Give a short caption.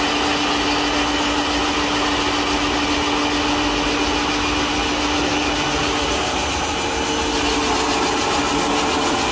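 Log-hollowing woodworking machine running steadily: a constant motor hum under a loud hiss that shifts slightly a couple of times.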